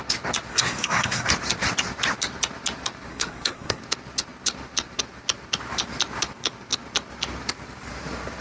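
A rapid run of sharp clicks or taps, about five a second, stopping about seven and a half seconds in, then rustling handling noise as the camera is moved.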